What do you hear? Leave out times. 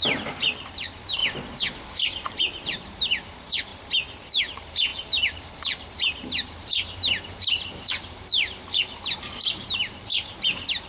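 A small bird chirping over and over: short, high chirps that drop in pitch.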